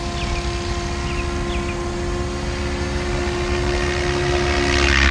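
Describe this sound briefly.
Goblin 700 radio-controlled helicopter in flight.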